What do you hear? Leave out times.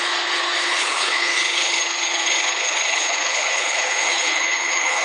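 Fire extinguisher cylinder deep drawing machine running: a steady mechanical whine made of several tones, with a few sharp clicks.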